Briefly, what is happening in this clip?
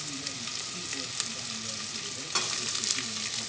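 Chopped onions tipped into a hot pan to fry: a couple of light knocks.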